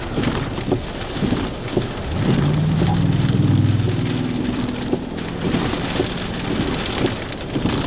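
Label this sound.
rain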